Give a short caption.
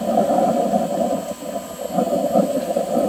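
Small handheld USB fan running, blowing air into the lower hole of a burning log stove to fan the kindling: a faint steady whir with a light rush of air.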